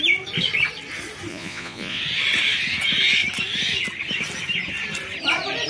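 Small birds chirping: many short, falling calls, with a steady hiss in the same high range for a couple of seconds in the middle. Low clucking from chickens, strongest near the end.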